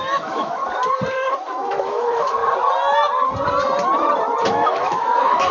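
A large flock of brown laying hens clucking and calling, many voices overlapping in a steady chorus, with a few short rising calls standing out.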